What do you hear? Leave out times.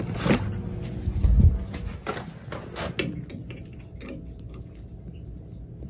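Handling noise: clicks, knocks and clatter of tools and fittings.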